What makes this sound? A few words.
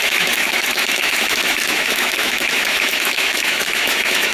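applause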